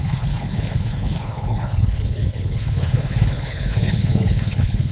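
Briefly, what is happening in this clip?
Outdoor ambience: a steady high insect drone over a low rumble, with a few sharp clicks.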